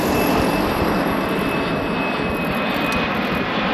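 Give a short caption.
JASDF U-125 (Hawker 800) flight-check jet's twin turbofans on final approach to landing.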